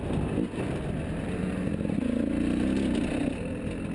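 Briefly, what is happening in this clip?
Dirt bike engine, heard close up from the bike itself, revving up and down over and over.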